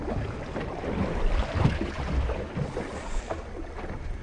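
Wind buffeting the microphone on a small open boat, a steady low rumble, with water splashing against the hull and a few light knocks.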